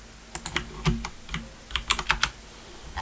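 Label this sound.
computer keyboard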